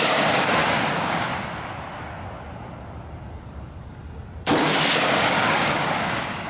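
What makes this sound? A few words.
rifle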